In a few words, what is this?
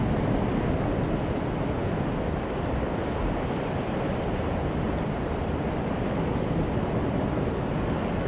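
sea waves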